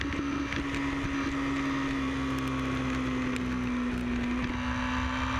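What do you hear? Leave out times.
Motorcycle engine running at a steady cruising pitch that drifts slightly up and down, over a constant rush of wind and road noise.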